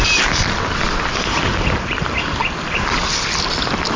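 Shallow river water running and lapping around a wading angler, louder at first and easing off, with a few faint short high chirps about halfway through.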